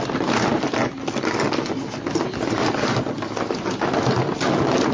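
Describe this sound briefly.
Plastic ball-pit balls clattering and rustling against each other and the plastic pool as a ferret burrows through them: a dense run of small clicks and knocks with irregular louder surges.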